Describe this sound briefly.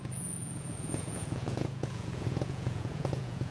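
Vintage trial motorcycle engine running at low revs, with many irregular sharp pops and crackles over a steady low drone.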